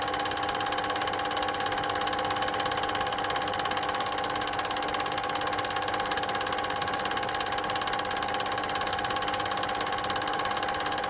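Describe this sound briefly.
Steady hum of several held tones over an even hiss, unchanging throughout, even where the picture cuts from the boat's cabin to open water. This is background noise from playing back or transferring silent 8mm cine film, not sound from the filmed scene.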